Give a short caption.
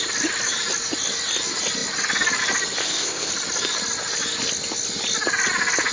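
Night insect chorus: crickets trilling steadily and high.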